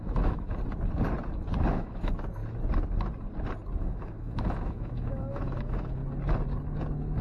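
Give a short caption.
Suzuki X-90's 1.6-litre four-cylinder engine running steadily, heard from inside the cabin, under a constant irregular rattle and knocking as the car jolts over a rough, rutted dirt track.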